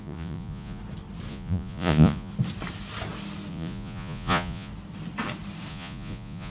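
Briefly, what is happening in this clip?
Handling noise: scattered light clicks and short rustles as a finger brushes the fabric of a mattress edge close to the microphone, over a low steady hum.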